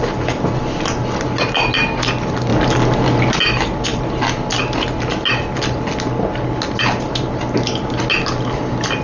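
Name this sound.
spoon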